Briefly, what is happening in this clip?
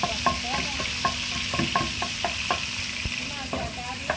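Minced pork frying in olive oil with chopped garlic in a pot, sizzling loudly.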